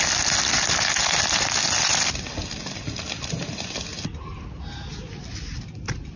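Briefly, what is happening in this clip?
A metal spoon clinks a few times against a ceramic bowl while stirring a dipping sauce.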